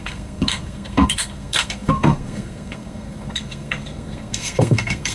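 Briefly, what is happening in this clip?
Irregular clicks and knocks of a screwdriver and plastic and metal parts on an electric marine toilet's macerator pump motor as the pump is worked back together.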